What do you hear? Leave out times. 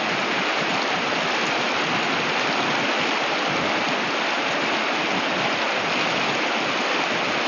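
Fast-flowing mountain river rushing over rocky rapids: a steady, unbroken whitewater rush.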